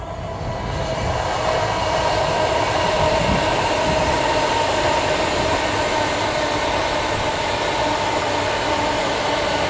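Class 321 electric multiple unit passing, its wheels rumbling on the rails under a steady electric hum from the traction equipment. It swells over the first two seconds as the train comes up, then holds level.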